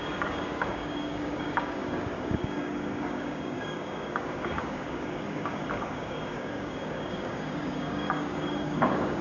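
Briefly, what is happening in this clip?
Perun MSP-1550 Skat single-shaft multi-rip circular saw (22 kW) running steadily while ripping a stack of thick plywood into strips. A few sharp knocks come through.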